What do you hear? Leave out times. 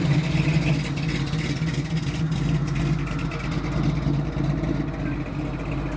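Classic cars' engines running at low speed as the cars drive slowly past, a steady low engine note.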